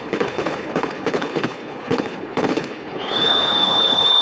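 Aerial fireworks going off as a run of sharp bangs and cracks over the first two and a half seconds. About three seconds in, a high steady whistle rises briefly and then holds to the end.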